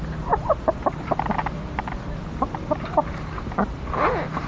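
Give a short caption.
Chickens clucking.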